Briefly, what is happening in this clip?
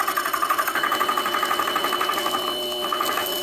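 Small hobby lathe running with its motor whine steady while a tool cuts a tiny engine part.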